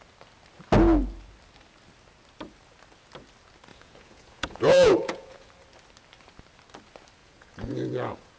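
A man's voice calling out three short whoops, each rising then falling in pitch, about a second and a half, four and a half and seven and a half seconds in; the middle one is the loudest. Faint scattered ticks sound between the calls.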